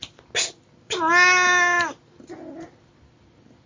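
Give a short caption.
Oriental kitten meowing.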